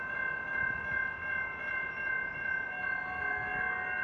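Tri-Rail commuter train approaching with its horn sounding, the low horn tones fading partway and strengthening again near the end, over a steady high-pitched ringing tone.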